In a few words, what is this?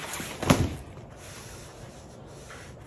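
handling noise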